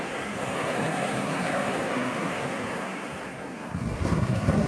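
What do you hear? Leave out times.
Small waves breaking and washing up a sandy beach: a steady surf hiss that swells and eases.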